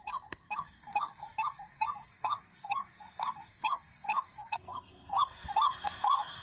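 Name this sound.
waterhen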